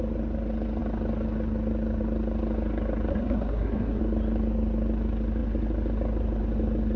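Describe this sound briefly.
Helicopter coming in to land: a steady engine hum over a low rotor rumble, growing gradually louder.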